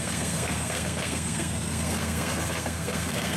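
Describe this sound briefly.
Heavy freight train of 2TE116 twin-section diesel locomotives and loaded hopper wagons rolling past close by, wheels clattering over rail joints with a deep rumble.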